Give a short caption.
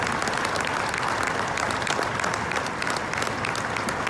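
Audience applauding: a large room of dense, steady hand clapping.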